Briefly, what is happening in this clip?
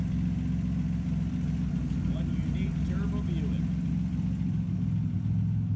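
Turbocharged 4.1-litre stroker Buick V6 idling steadily.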